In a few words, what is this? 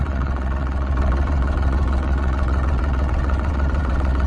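tractor engine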